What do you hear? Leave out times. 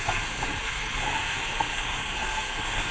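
Diced chicken sizzling steadily in oil in a skillet, with a utensil stirring the pieces and light knocks against the pan now and then.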